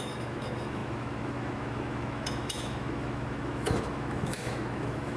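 Light metallic clinks and taps, about six in all, as small steel plates and screws are handled and fitted back onto an industrial sewing machine's bed, over a steady low hum.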